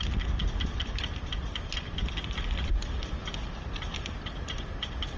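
Airsoft guns firing across the field: scattered sharp clicking shots, some in quick runs, with a faint low rumble beneath.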